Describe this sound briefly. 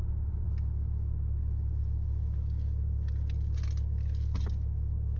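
Steady low rumble in the cabin of a BMW i8 hybrid as it rolls to a stop.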